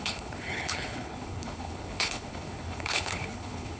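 About five faint, sharp clicks and cracks, scattered through near silence, from a snow crab leg shell being worked open with the fingers. The loudest come a little past two seconds in and again about three seconds in.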